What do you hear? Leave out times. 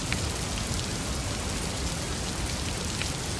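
Steady rain falling, with scattered individual drops ticking sharply above the even patter and a steady low rumble underneath.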